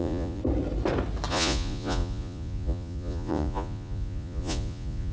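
A quiet room with a few faint, scattered knocks and scuffs, the loudest about one and a half seconds in.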